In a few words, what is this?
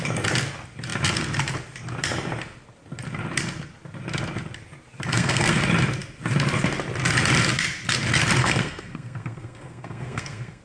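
mecanum wheels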